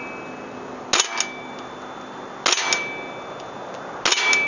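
Tokyo Marui MWS gas blowback airsoft rifle on green gas, stock rocket valve, firing three single shots about a second and a half apart, each a sharp crack followed by a couple of quick clacks of the bolt cycling and a brief high tone. The shots are going through the chronograph at roughly 335 to 350 feet per second.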